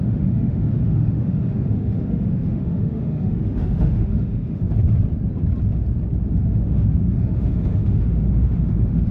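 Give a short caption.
Cabin noise of a Boeing 737-800 landing, heard beside the wing: a steady low rumble.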